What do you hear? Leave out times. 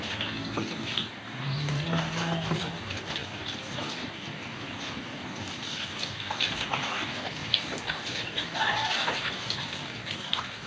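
Water from a garden hose running and splashing over a scooter's underside as it is washed, with scattered drips and small ticks.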